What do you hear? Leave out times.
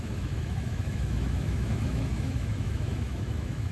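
Slow street traffic: the steady low rumble of a dump truck's engine mixed with the engines of motorcycles running close by.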